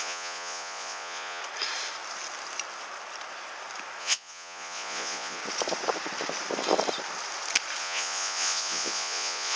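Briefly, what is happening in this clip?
Pine branches and needles rustling and crackling as gloved hands work through a pine being trimmed, with scattered sharp snaps.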